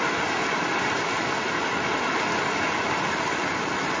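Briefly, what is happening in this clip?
Steady rain, an even hiss that does not let up, with a faint steady hum underneath.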